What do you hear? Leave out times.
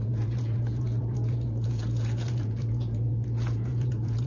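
Intermittent rustling and crinkling from a disinfecting wipe rubbed over a power adapter box and its cord by gloved hands, over a steady low hum.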